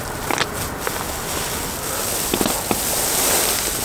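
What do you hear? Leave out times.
Sipping ramen broth straight from a plastic instant-noodle bag, the noodles cooked in the bag: a few sharp mouth clicks.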